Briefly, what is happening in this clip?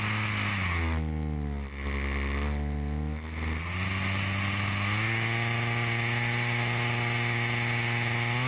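DLE 30cc single-cylinder two-stroke gasoline engine of a large RC model plane, heard close up from a camera on the airframe.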